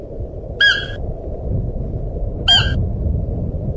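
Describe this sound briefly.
Siberian musk deer calling.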